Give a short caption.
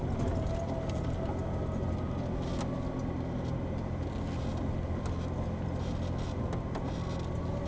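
Jeep Wrangler's engine running at crawling speed over a rough dirt trail, heard from inside the cab, with a steady whine and constant rattling and clicking as it jolts over the ruts.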